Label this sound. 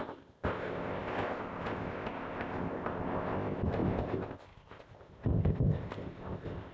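rain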